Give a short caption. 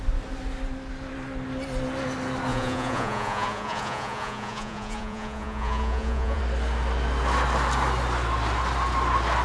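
Touring race car engine running at racing speed, its pitch stepping down and rising again through gear changes.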